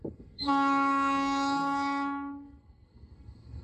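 ALCo diesel locomotive's air horn sounding one long blast of about two seconds. As it dies away, the low rumble of the approaching freight train remains.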